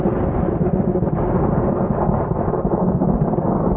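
Loud, steady low rumbling noise, strongest in the bass and fluttering slightly in level, with no clear tone or separate events.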